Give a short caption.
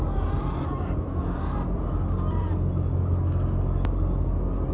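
Steady low machinery hum inside a large laying-hen house, with the constant chatter of a big flock of brown laying hens over it.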